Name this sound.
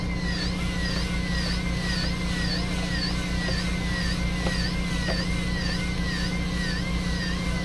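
boat engine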